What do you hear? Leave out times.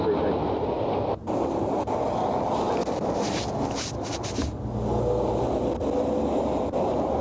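Steady roadside traffic noise with indistinct, muffled voices.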